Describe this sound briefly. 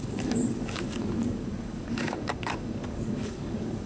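Footsteps on a debris-strewn floor.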